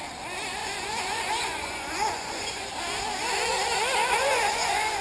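Small two-stroke nitro engines of 1/8-scale RC off-road buggies, several at once, revving up and down, their pitch rising and falling quickly. They grow louder in the second half.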